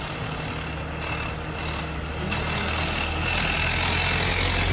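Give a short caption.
A motor vehicle's engine running.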